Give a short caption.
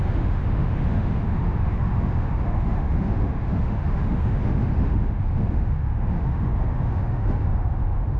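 Steady road noise of a car driving along: a constant low tyre-and-road rumble with wind noise over it and no sudden sounds.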